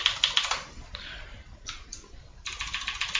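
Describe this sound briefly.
Computer keyboard typing in quick runs of keystrokes.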